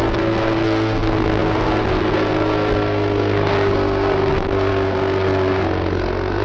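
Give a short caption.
110cc pit bike's single-cylinder four-stroke engine running under way, heard loud and close from a helmet-mounted camera.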